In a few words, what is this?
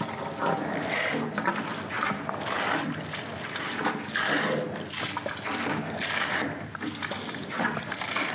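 transfer pump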